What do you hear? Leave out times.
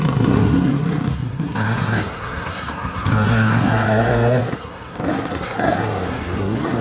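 Off-road enduro motorcycles revving hard as they ride through a wooded trail, one after another. The engine note rises and falls again and again through the throttle changes.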